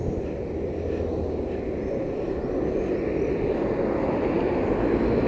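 Steady outdoor street noise picked up by a moving camera's microphone, a low rumble that grows slightly louder toward the end, with a few faint high chirps in the first half.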